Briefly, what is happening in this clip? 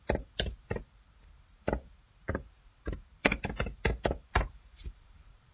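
Typing on a computer keyboard.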